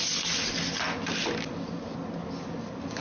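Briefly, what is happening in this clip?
Thick paper pattern being handled and moved about on a cutting mat: short dry rustles and scrapes.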